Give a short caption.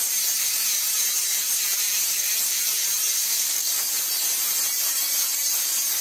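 Straight grinder with a small abrasive disc grinding down the steel rivet head on a car's front lower ball joint, throwing sparks. A continuous, high-pitched grinding hiss with a faint tone that wavers a little in pitch.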